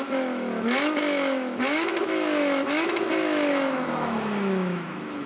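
Lexus IS350's 3.5-litre V6 revved in about four quick throttle blips roughly a second apart, each climbing fast and dying away; the last one falls off slowly over about two seconds.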